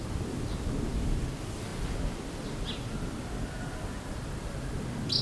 Church bells - Church bells; Sunday Mass
Church bells at noon. People going home from Sunday Mass. Birds (common house martin) singing. Village life on a Sunday. Recorded with Zoom H2n (XY, on a tripod, windscreen, gain at approximately 8.5).
Varaždinska županija, Hrvatska, 18 July 2021, ~12:00